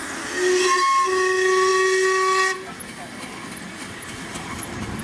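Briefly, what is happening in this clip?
Live-steam miniature model of the LMS Coronation-class locomotive Duchess of Sutherland.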